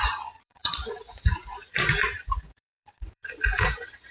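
Computer keyboard keystrokes and mouse clicks: a few scattered, fairly faint taps in small clusters.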